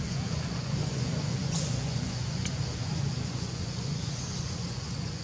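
Steady outdoor background: a continuous low hum with a high, even insect drone above it, and a couple of faint clicks about one and a half and two and a half seconds in.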